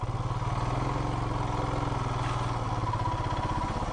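Royal Enfield Classic 350's single-cylinder engine running steadily, with an even rapid pulse.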